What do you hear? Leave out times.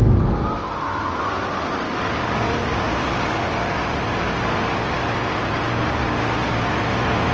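Automatic car wash tunnel machinery heard from inside the car.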